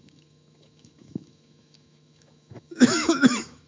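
A person coughing, two coughs in quick succession about three seconds in, after a quiet stretch.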